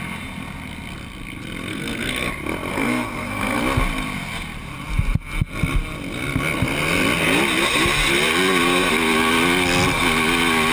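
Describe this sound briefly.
Motocross bike engine heard from the rider's helmet camera at racing speed, its pitch rising and falling again and again as the throttle is worked through corners and straights.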